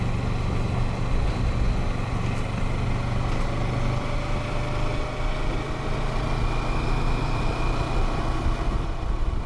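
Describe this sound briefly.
Motorcycle engine running steadily at cruising speed, heard from the bike while riding, with a steady rushing noise over it.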